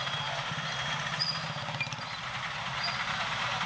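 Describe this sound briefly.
Street traffic dominated by a nearby auto-rickshaw engine running with a pulsing rumble as it pulls away, with other auto-rickshaws and motorbikes passing.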